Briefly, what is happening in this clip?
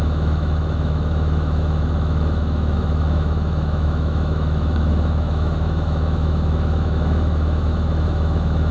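Mustang II light aircraft's piston engine and propeller in steady cruise, a loud, even drone heard from inside the cockpit.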